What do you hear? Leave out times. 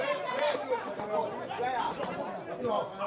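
Several people's voices talking and calling out at once, overlapping chatter with no single clear speaker.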